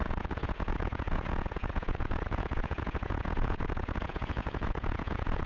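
Helmet camera microphone buzz: a steady, fast-rattling electrical buzz, heaviest in the low end.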